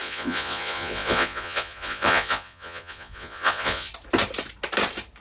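Plastic wrapping on a bolt of fabric rustling and crinkling as it is handled, then fabric scissors cutting into cloth with several sharp snips from about two seconds in.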